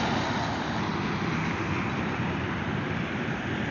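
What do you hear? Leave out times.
Heavy trucks driving past on a highway: diesel engines running with tyre and traffic noise, changing abruptly a few times.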